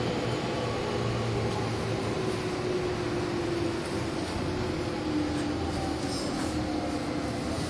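Meitetsu 100 series resistor-controlled electric train running, its traction motor and gear whine falling slowly in pitch as the train slows, over steady rumble.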